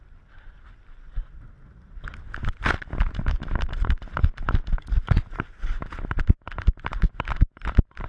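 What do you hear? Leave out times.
Knocking and rubbing noise of a GoPro Hero 3 Black camera hanging from a pit bull's neck as the dog moves and runs.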